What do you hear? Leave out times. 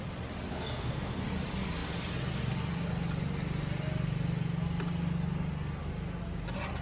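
Street traffic: motor vehicle engines running and passing, with a steady drone that rises and falls, and people talking indistinctly; a few faint short knocks.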